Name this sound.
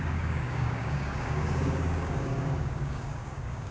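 car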